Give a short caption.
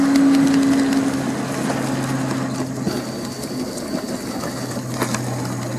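Steady low hum of a distant motor over outdoor background noise, its pitch shifting a little at each cut.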